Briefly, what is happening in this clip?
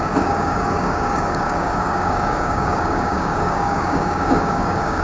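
Steady running noise of a Mugunghwa-ho passenger coach heard from inside its rear car, with a few scattered clicks of the wheels over rail joints.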